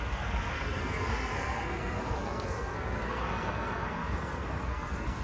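Street traffic: a car passing, its noise swelling and then fading over a few seconds.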